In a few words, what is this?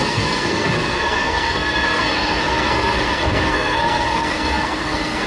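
train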